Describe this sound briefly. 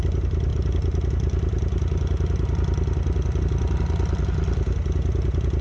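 Side-by-side UTV engine revving hard on a steep dirt hill climb.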